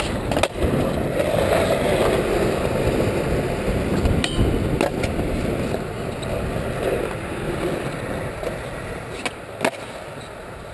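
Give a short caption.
Skateboard wheels rolling over concrete and asphalt.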